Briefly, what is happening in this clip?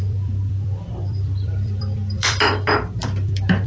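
Kitchen items being handled and set down.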